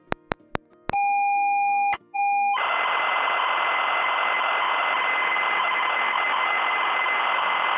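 ZX Spectrum tape-loading signal: a few short key clicks, then a steady leader tone for about a second, a brief break and a short second tone. About two and a half seconds in, the harsh, continuous data screech of the loading screen begins and runs on.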